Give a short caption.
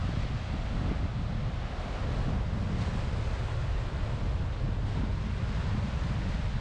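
Loud wind-driven waves breaking on a sandy lakeshore, with strong wind buffeting the microphone.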